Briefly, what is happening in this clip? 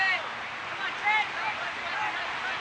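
Distant voices shouting short calls across an outdoor soccer field during play, over a steady outdoor background hiss.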